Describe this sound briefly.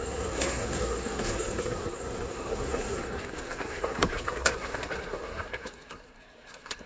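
A pot of broth at a rolling boil on a portable butane gas stove: the burner's steady flame hiss and rumble with bubbling, and a few light clicks of chopsticks against the pot.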